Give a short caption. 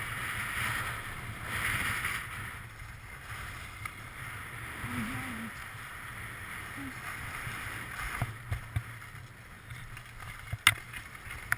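Skis sliding and carving over groomed snow: a steady scraping hiss that swells with the turns, over a low rumble on the camera microphone.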